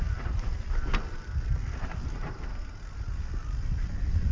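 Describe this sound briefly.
Wind buffeting a helmet camera's microphone while a mountain bike descends a dirt singletrack, with scattered clicks and rattles from the bike over the rough ground.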